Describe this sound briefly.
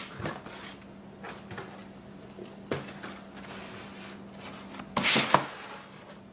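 Cardboard shoebox being handled and turned around on a wooden table: a few sharp knocks and scrapes.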